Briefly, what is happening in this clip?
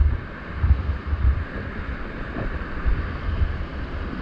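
Rushing whitewater of high-flowing creek rapids, a steady loud hiss, with gusts of low rumble on the microphone.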